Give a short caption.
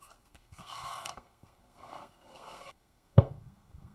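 Hands handling a sheet of puff pastry on a wooden cutting board: scattered light taps, a rustling rub as the sheet slides.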